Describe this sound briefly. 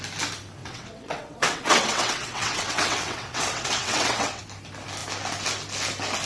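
Small plastic snack pouches crinkling and rustling as they are handled and snipped open with scissors.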